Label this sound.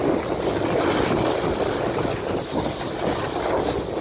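wind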